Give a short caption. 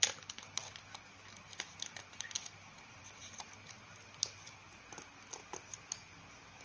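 Light, irregular clicks and taps of fingers handling a smartphone's plastic frame and newly fitted LCD assembly, over faint room noise.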